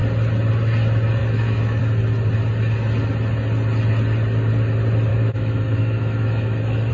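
A vehicle engine idling steadily, with a strong low hum.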